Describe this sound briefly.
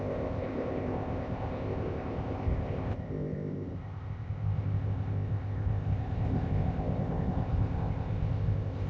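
Heavy New York City sanitation trucks (salt spreaders and plows) running along a snow-covered street, a steady low rumble.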